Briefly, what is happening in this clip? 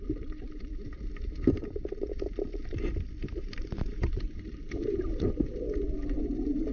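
Muffled underwater sound of a night spearfishing dive.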